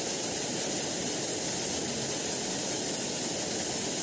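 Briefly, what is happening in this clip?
Small waterfall on a mountain stream pouring into a rock pool: a steady rushing of water.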